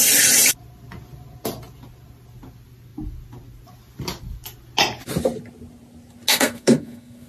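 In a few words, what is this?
water tap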